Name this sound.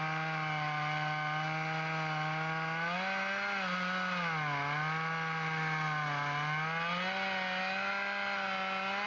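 chainsaw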